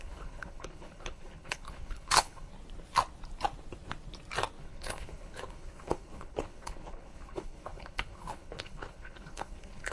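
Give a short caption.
Close-miked eating sounds of spicy cold noodles and pork belly: chewing and biting with many small, irregular crunchy clicks, a few louder crunches among them.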